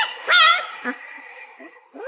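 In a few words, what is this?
puppy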